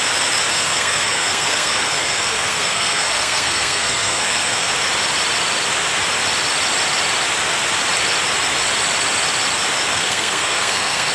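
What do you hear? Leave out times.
Tropical forest insects.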